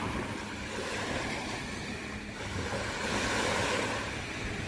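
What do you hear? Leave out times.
Small sea waves washing onto the shore.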